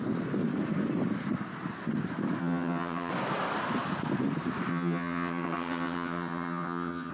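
Wind rumbling and buffeting on a phone microphone carried on a moving bicycle, with a car passing close by, its road noise swelling about four and a half to five and a half seconds in and then falling away.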